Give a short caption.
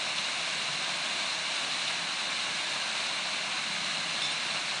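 Small waterfall pouring into a plunge pool close by: a steady, loud rush of falling water.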